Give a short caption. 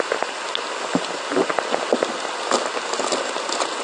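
Steady patter of rain, with scattered sharp clicks and taps of hands rummaging in a plastic tackle box.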